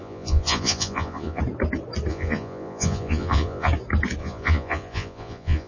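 Computer keyboard being typed on: a quiet, irregular run of key clicks, with a brief pause about halfway through, as a short sentence is typed.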